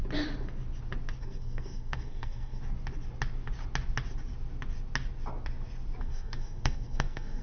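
Chalk writing on a blackboard: an irregular run of sharp taps and short scratches as the chalk strikes and drags across the slate, over a steady low hum.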